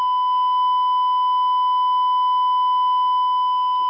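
Steady 1,000 Hz sine tone from a small loudspeaker driven by a wave function generator, cutting off suddenly near the end.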